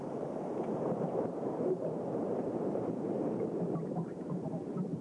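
A steady, loud low rumble of noise without a clear beat or pitch.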